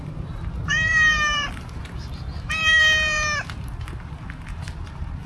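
Domestic cat meowing twice, two drawn-out meows of just under a second each, about two seconds apart, over a low steady background rumble.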